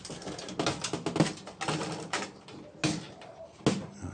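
Quick irregular clicks, knocks and clatter of hand tools and monitor parts being handled during dismantling, with one sharper knock near the end.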